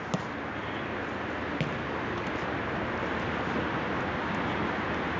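Outdoor ambience with steady wind noise on the microphone, broken by two sharp thuds of a football being kicked, about half a second and one and a half seconds in.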